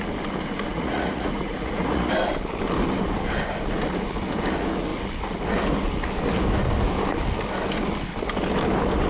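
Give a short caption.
Mountain bike riding a dirt trail: tyres rolling over the ground, with wind on the microphone and frequent knocks and rattles from the bike.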